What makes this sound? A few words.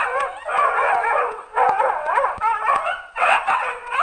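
dog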